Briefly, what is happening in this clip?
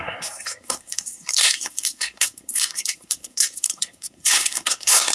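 Foil wrapper of an Upper Deck hockey card pack being torn open and crinkled by hand.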